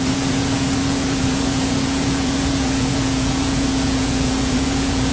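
Steady background hiss with a single low hum tone held unchanged throughout.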